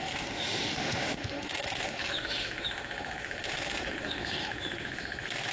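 Wild birds calling in the bush: a short, high, falling chirp repeated about twice a second. From about two seconds in a fast, even, pulsing trill joins it, and short bursts of rapid clicking come every two seconds or so.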